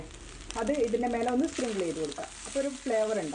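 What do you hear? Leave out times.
Egg fried rice sizzling as a wooden spatula stirs and tosses it in a non-stick pan, a steady hiss with small scraping clicks. Short, wavering pitched phrases come and go several times over it.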